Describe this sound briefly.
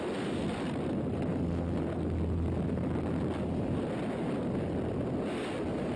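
Wind rushing over the microphone at the open door of a light aircraft in flight, with the plane's propeller engine droning underneath.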